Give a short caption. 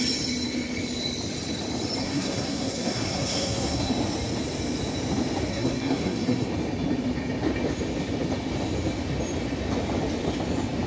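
Indian Railways electric locomotive and a long rake of LHB passenger coaches passing.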